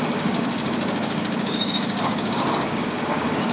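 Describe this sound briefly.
Outdoor ambience.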